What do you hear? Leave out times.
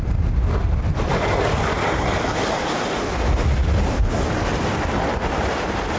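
Small Baltic Sea waves breaking and washing up on a sandy shore.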